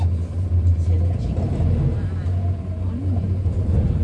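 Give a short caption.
Cabin sound of a city bus on the move: a steady low engine drone and road rumble throughout.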